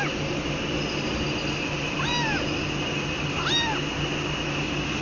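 Calico kitten meowing three times, short high meows that rise and fall in pitch, over a steady background hum. A single sharp click near the end.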